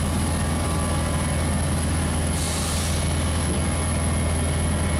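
Paper-pulp egg tray production line running, a loud steady machine drone with a strong low hum. A short hiss cuts in about two and a half seconds in.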